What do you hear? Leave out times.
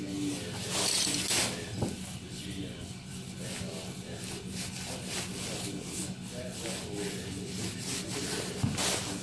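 Soft handling sounds of hands, a metal spoon and thin wonton wrappers on a wooden cutting board.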